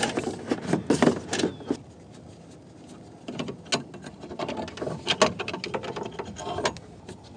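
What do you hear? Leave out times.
Clicks, scrapes and small metal rattles of hands wiring a duplex electrical receptacle with a screwdriver at a metal junction box. They come in irregular bursts separated by quiet pauses.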